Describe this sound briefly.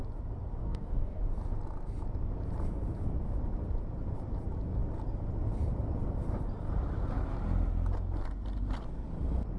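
Steady rumble and road noise of a motor vehicle travelling along a road, with a few scattered clicks and rattles.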